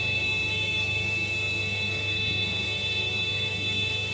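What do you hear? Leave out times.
Vehicle horn held down in long steady blasts over a running engine, sounded to scare a flock of birds off the field.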